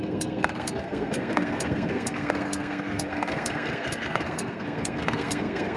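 Single-cylinder diesel engine of a two-wheel walking tractor running steadily as it tows a wooden cart over a rough dirt track, with a regular light clicking, about three a second.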